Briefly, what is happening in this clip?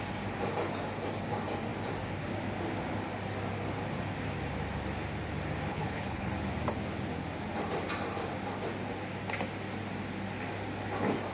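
A metal fork and spoon clink sharply against a ceramic plate a few times while a man eats, over a steady low hum of background noise.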